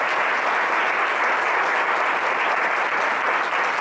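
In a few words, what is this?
applause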